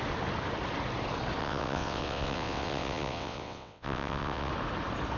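Steady rush of turbulent water churning into the river. It dies away just before three and a half seconds in and starts again abruptly.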